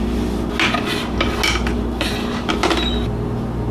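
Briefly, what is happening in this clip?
Chopsticks clicking against a glass jar and a ceramic bowl while minced garlic is scooped out.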